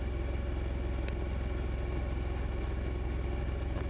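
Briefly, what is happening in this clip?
Suzuki SV650's V-twin engine running at a steady, unchanging note as the motorcycle coasts downhill in sixth gear, the engine barely loaded so as to give little engine braking.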